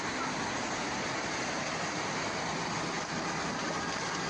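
Swollen, flooded river rushing in a steady, loud, even rush of water.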